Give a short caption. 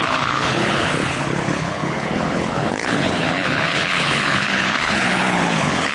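Enduro dirt bike engines, more than one, revving hard, their pitch repeatedly rising and falling as the bikes are ridden through the bends.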